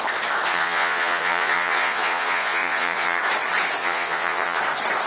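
Audience applauding, a dense steady clapping that sets in at once and holds without fading.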